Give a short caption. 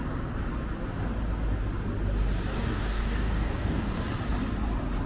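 Street traffic noise.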